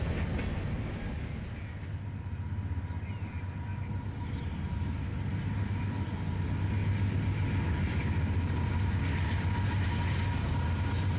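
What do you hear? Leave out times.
A freight train of covered hoppers rolling past with a steady rumble and clatter of wheels on the rails.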